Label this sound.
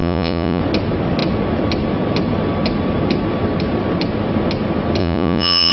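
clock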